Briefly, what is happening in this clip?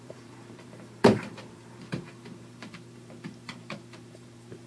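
A dog's claws ticking now and then on a tile floor as she noses and paws at an orange.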